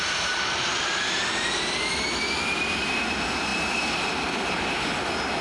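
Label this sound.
jet engine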